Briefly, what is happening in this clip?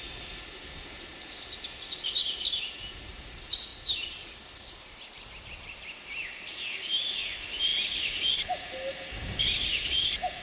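Wild birds singing and calling, several different songs overlapping.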